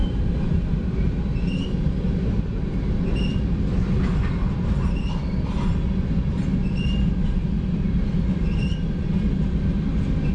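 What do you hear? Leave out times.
Empty covered hopper cars of a freight grain train rolling past a grade crossing: a steady low rumble and wheel clatter.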